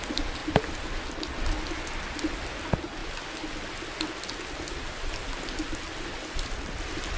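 Steady rain falling, with individual drops ticking close by; two sharper drop hits stand out about a second and two and a half seconds in.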